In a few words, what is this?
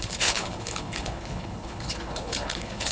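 card pack wrapper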